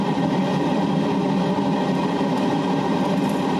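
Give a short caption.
A loud, steady mechanical hum made of several fixed tones that never changes, with a few faint clinks of a metal spoon against a glass jar.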